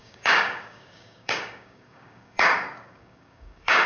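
Slow hand claps, four single claps about a second apart, each with a short echo.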